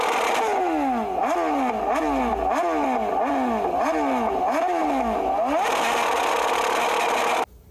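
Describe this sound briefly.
BMW S1000RR inline-four sport-bike engine revved hard in quick repeated throttle blips.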